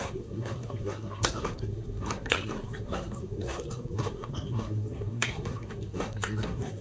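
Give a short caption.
Close-up chewing and biting of a mouthful of Thai green papaya salad, with many short crisp crunches and wet mouth clicks scattered irregularly throughout.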